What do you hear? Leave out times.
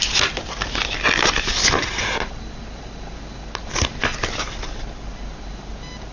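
Cardboard CD digipak and its paper booklet and insert handled by hand: pages and panels rustling as they are turned and unfolded, with scattered sharp taps and clicks of card against card and the table.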